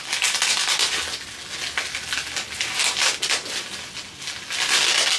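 Clear plastic packaging crinkling as it is handled and worked open, in irregular rustling spells: one about a second in, one around three seconds, and one near the end.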